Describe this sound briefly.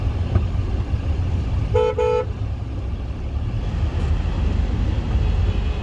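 Steady low rumble of a car's engine and road noise, heard inside the cabin in heavy traffic.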